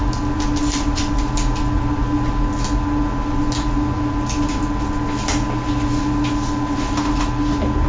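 Paper and sellotape being handled: irregular small crackles and clicks as the tape is worked along the paper, over a steady low hum.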